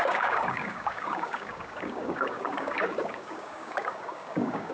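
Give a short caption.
Canoe paddle strokes in river water: irregular swishes and splashes as the blade digs in and pulls, with water dripping and many small sharp taps between strokes.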